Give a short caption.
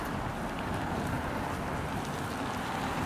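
Strong wind buffeting the camera microphone: a loud, steady rush with uneven low rumbling, slowly building.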